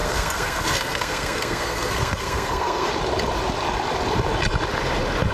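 Small rocky brook running over stones, a steady rush of water, with an uneven low rumble of wind on the microphone.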